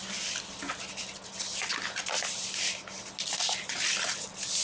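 Paper pages of a handmade junk journal being turned by hand: soft rustling with several sharp crackles of the old, dyed book paper.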